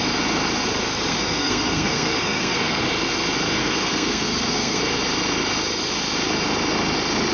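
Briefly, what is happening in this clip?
Eurocopter EC135 twin-turbine helicopter running on the ground with its main rotor turning, not yet lifted off. A steady high turbine whine sits over the noise of the rotor, holding even throughout.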